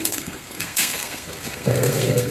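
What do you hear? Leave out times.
Asian elephant rumbling.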